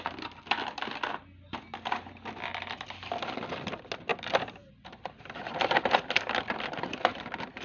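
Clear plastic blister packaging of an action figure crinkling and crackling as hands work it open, a dense, irregular run of clicks and crackles with a short lull about four and a half seconds in.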